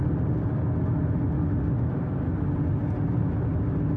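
Steady, low road and engine noise heard inside a moving car's cabin.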